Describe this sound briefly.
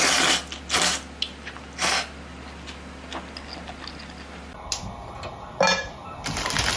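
Noodles slurped from a bowl of soup.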